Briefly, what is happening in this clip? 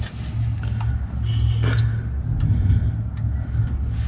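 Needle-nose pliers gripping and bending a steel cotter pin through a ball-joint castle nut, giving a few faint small metal clicks, over a steady low hum.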